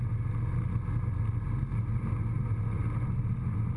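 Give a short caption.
Engine of a moving road vehicle running steadily with road noise, its pitch creeping slowly upward.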